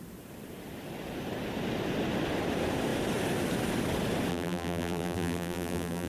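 Ocean surf washing in: a low rush that swells over a couple of seconds and then slowly fades.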